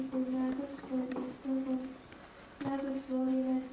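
A congregation chanting in unison on one near-steady note, the sound broken into short syllables.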